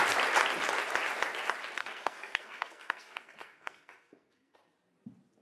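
Audience applauding, the clapping thinning to a few scattered claps and dying away about four seconds in. A soft low thump near the end.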